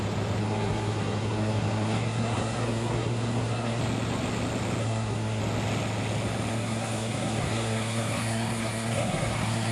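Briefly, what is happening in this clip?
International Harvester diesel farm tractor pulling a weight-transfer sled under load, its engine running steadily throughout.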